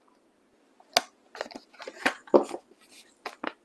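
Cardstock cards being handled and pressed together on a table: a string of crisp paper crackles and taps starting about a second in.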